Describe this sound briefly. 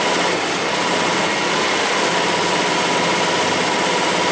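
A ZSK embroidery machine is started and runs steadily, stitching at about 1,000 stitches a minute.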